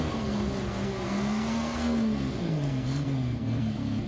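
Off-road 4x4's engine revving under load as it claws up a muddy bank, the revs wavering up and down. The revs hold high, drop a little past halfway, then pick up again near the end.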